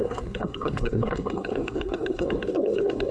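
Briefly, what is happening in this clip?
Underwater sound picked up by a submerged camera.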